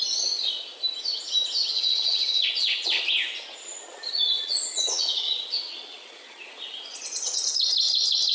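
A songbird singing high, varied warbling phrases broken by short pauses. Near the end a faster, louder run of repeated notes comes in.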